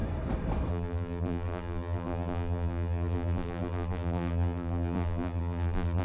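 Toy-train coaches of the Nilgiri Mountain Railway running along the track, a steady loud rumble of wheels on rails with faint rail-joint clicks in the second half, heard from an open carriage door.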